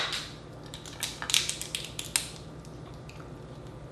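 Boiled crawfish shell cracking and crackling as it is peeled by hand, a quick run of small faint snaps over the first two and a half seconds.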